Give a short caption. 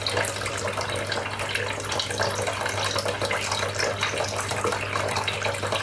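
Homemade tabletop water fountain running: thin streams pour from its spouts and splash steadily into the basin below. A steady low hum sits underneath.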